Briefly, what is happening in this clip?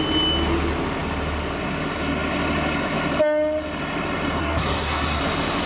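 Irish Rail diesel multiple-unit railcars running at a station.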